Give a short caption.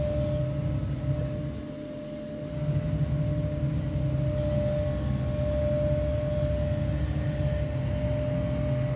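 Knife grinding machine sharpening a steel guillotine paper-cutter blade: a steady motor hum with a constant whine over a low rumble as the grinding head travels along the blade.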